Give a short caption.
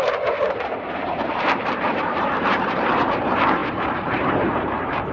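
Military fast jet flying low past, its engine roar coming in suddenly and staying loud and crackling throughout.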